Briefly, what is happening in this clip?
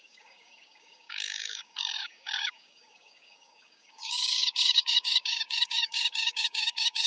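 African jacana calling.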